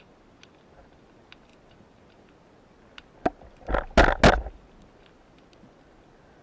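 Underwater ambience heard through a camera housing on a reef: a low hiss with faint, scattered clicks. About three seconds in comes one sharp click, followed by a loud cluster of three knocking, rushing bursts lasting about a second.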